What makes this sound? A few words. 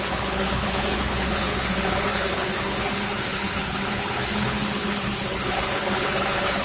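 quadcopter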